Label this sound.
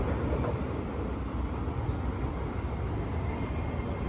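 tram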